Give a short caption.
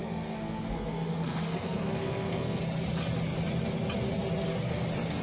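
Potato chips sizzling in hot oil in a wok as they are scooped out with a wire-mesh strainer, with a few light clicks of the metal strainer and spoon over a steady low hum.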